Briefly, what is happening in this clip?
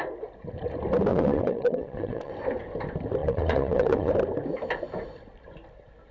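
Divers' regulator breathing heard underwater.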